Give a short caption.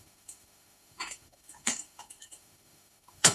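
Chopsticks clicking against a ceramic bowl and the Maltesers in it: a few faint, scattered clicks.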